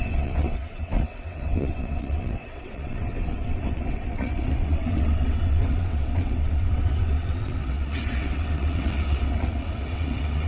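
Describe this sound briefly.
LHB passenger coaches rushing past at speed: a steady, loud rumble of wheels on the rails with scattered sharp clicks.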